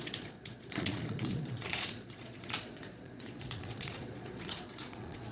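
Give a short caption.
A green tea bag's paper sachet being unwrapped by hand: irregular crinkling and crackling of the wrapper, with many sharp little clicks.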